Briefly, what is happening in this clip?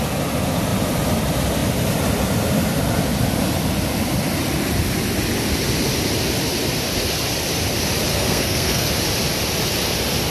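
Rushing water of a swollen, muddy river in flood, a steady noise without pitch.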